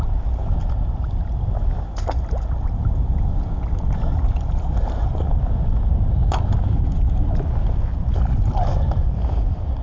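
Low rumble of wind on the microphone, with a few short splashes and knocks as a hooked trout is played at the surface and drawn into a landing net.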